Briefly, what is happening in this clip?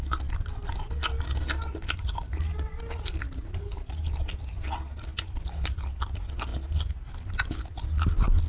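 Close-miked chewing and crunching of crispy spicy beef jerky (dendeng balado), with sharper clicks and crackles scattered through.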